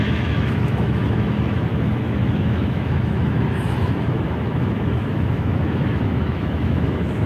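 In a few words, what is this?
engine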